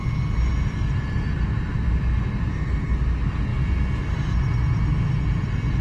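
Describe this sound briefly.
Wind rushing over the microphone of a moving electric motorcycle, the 2016 Energica Eva. Under the wind is the thin, high whine of its electric motor, rising and falling with speed.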